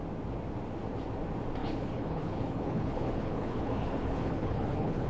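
Steady low hum of a lecture room's ventilation and room noise, with a couple of faint clicks.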